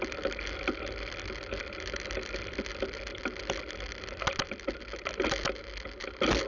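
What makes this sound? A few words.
camera rattle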